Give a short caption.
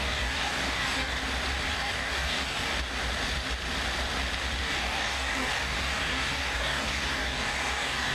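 Helicopter in level flight heard from a camera mounted outside the aircraft: steady, loud rotor and engine noise with a deep low rumble and wind rushing over the microphone.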